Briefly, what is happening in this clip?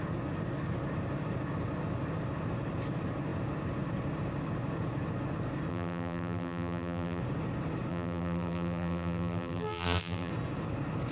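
Broad-gauge diesel locomotive idling steadily beside the coach being coupled.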